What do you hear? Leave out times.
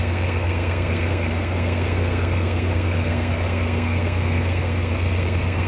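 The engine of a sand-unloading dredge pump running steadily with a low, constant hum, under the hiss and gush of water jets washing sand and slurry pouring off the barge.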